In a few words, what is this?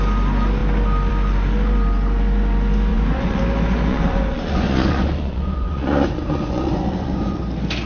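construction machine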